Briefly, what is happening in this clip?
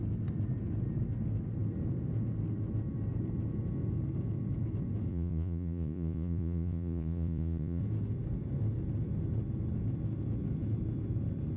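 Boeing 737's turbofan engines at takeoff thrust during the takeoff roll, heard inside the cabin: a loud, steady roar with high steady whining tones over it.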